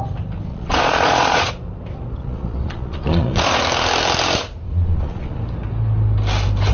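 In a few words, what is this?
impact wrench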